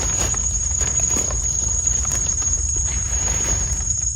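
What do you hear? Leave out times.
A steady, high-pitched drone of forest insects runs throughout.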